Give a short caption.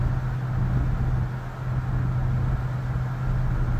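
A 1966 Ford F100 pickup's 302 (5.0-liter) V8 running at a steady cruising speed, heard from inside the cab as a constant low engine drone over road noise.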